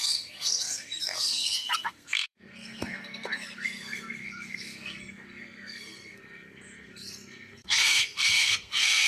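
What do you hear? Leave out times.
Sun conure squawking in a quick run of sharp calls.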